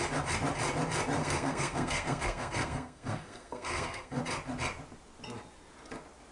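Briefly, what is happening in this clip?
Japanese hand saw cutting through a wooden spoon blank in quick, rhythmic strokes.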